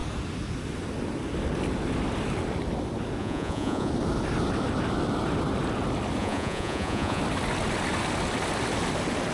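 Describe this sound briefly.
Ocean surf: big waves breaking and washing up the beach in a loud, rushing wash that swells and ebbs, with wind buffeting the microphone.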